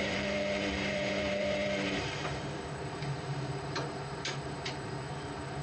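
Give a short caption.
Washer-dryer drum motor turning the laundry.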